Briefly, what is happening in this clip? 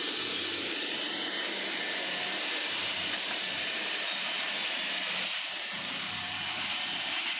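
Track relaying train's engines and machinery running.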